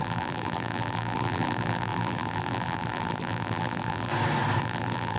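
Steady machine-like hum and hiss, like a running fan, with a few faint light ticks near the end.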